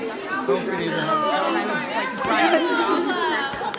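Several people talking at once: overlapping, lively chatter of a group.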